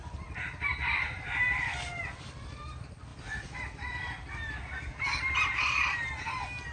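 Rooster crowing twice, the first crow about half a second in and the second around five seconds in, with smaller calls between, over a steady low hum.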